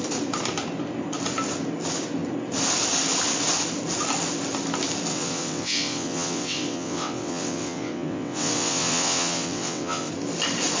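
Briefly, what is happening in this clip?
Thin plastic bags rustling and crinkling as food is packed into them by hand, with small knocks, over a steady low hum.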